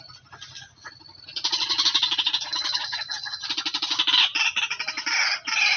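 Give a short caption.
White-breasted waterhen calling: a fast run of repeated notes.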